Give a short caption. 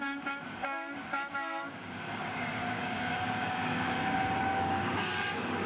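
Rail maintenance-of-way machines running on the track, their diesel engines droning steadily.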